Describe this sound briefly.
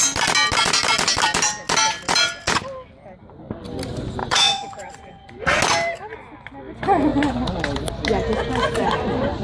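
Gunfire from two cowboy action shooters at steel targets. A few spaced shots open.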